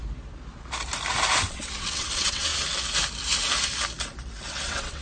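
Paper napkin crinkling and rustling as fingers are wiped on it, starting about a second in.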